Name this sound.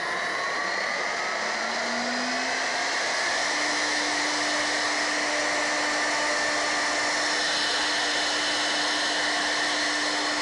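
router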